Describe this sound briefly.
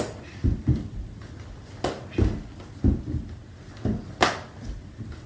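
Irregular thuds of bare feet on a wooden floor and a few sharper smacks of kicks landing on a hand-held kick pad.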